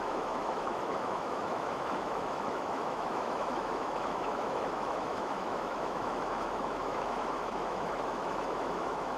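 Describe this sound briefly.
Rushing water of a shallow mountain stream over stones.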